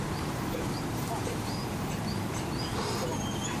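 Open-field background with faint, short, high chirps scattered through, typical of small birds. About three seconds in there is a brief rustle, and a sharp click comes just before the end.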